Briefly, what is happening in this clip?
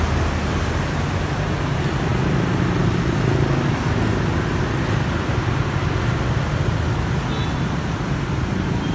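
Steady street traffic, mainly motorbikes passing, a continuous low rumble.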